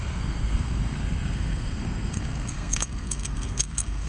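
Low steady rumble, then from about halfway in a quick, irregular run of light clicks and clinks with a faint metallic ring.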